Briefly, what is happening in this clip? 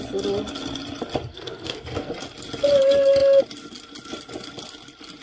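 Metal straw stirring quickly in a glass jar of iced tea and milk, clinking and rattling rapidly against the glass.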